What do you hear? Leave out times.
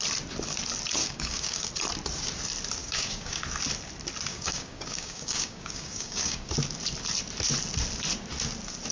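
Hands kneading soft yeast dough in a ceramic bowl: irregular wet slaps, squelches and light knocks as the dough is pressed, folded and pushed against the bowl, with oil being worked in.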